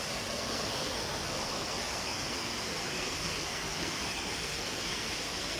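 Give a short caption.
Steady rushing of a small stream running over rocks, an even hiss with no breaks.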